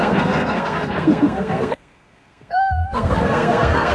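Laughter fills the first two seconds, then breaks off. After a brief silence there is a short, high rising note, and the laughter starts again.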